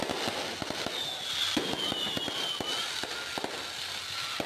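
Fireworks display: rapid bangs and crackling from bursting aerial shells and fountains, with a long high whistle that slides slowly down in pitch in the middle of the display.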